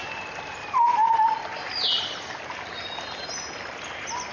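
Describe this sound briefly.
White-browed scimitar babbler calling.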